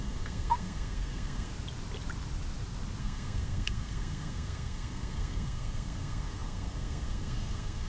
Malton, UK - frogs and toads ...
common frogs and common toads in a garden pond ... xlr sass on tripod to zoom h5 ... time edited extended unattended recording ...